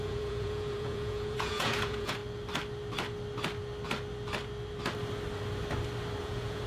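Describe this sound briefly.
A cordless brad nailer firing a run of brads into solid pine edging on a plywood door panel.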